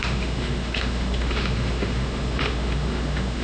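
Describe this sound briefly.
Close-miked mouth sounds of a person eating a buffalo chicken wing: chewing with scattered short crunches and wet clicks.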